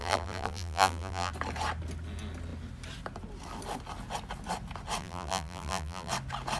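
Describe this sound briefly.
Farrier's hoof rasp filing a horse's hoof.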